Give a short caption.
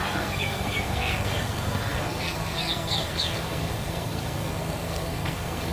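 Birds calling in the background: short scattered chirps and calls over a steady low hum.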